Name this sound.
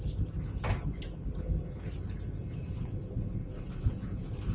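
airplane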